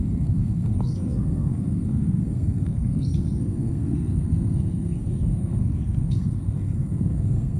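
Outdoor natural ambience: a steady low rumble, a continuous thin high insect drone, and a few short high chirps, about a second and three seconds in.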